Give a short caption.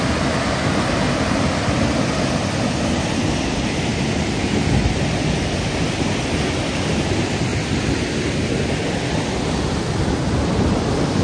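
Waterfall falling into a rock pool.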